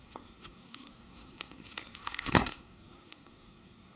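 Pages of a photo book being turned by hand, the paper rustling and crackling, with a quick run of crisp page flicks about two and a half seconds in.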